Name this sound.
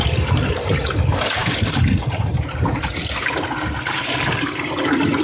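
water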